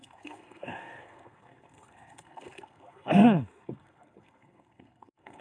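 Water splashing and lapping against the hull of a small wooden outrigger canoe under tow. About three seconds in there is one brief, loud pitched sound that rises and falls.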